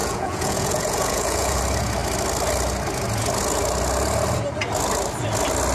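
Soviet T-34/85 tank reversing: its V-2 V12 diesel engine running under load, with the tracks and running gear rasping and clanking.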